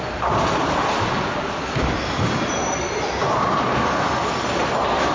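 Bowling alley din: bowling balls rumbling down the wooden lanes, with a sharp knock of ball or pins about two seconds in, over background chatter.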